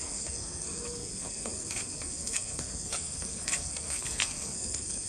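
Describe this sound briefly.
Steady high-pitched chirring of insects in the background.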